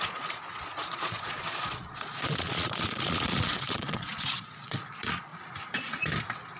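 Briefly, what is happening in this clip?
Plastic bag and foam packing wrap crinkling and rustling as a part is unwrapped by hand, with scattered sharp clicks and light knocks of handling.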